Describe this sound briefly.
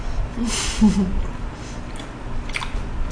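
Close-up chewing of braised pig's trotters (jokbal), with sharp wet mouth clicks and smacks scattered through.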